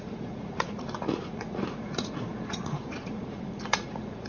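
Metal fork clicking and scraping against a bowl while scooping up meat pie: a scatter of light clicks, two sharper ones near the start and about four seconds in.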